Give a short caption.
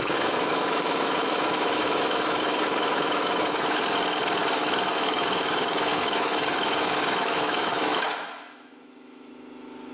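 Impact wrench hammering as it drives a threaded bearing press, drawing a new front wheel bearing into the steering knuckle.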